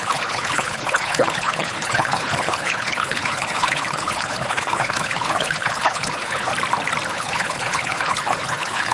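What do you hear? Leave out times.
Shallow, clear stream flowing over a sandy bed and around stones: a steady trickling babble, flecked with many tiny splashes.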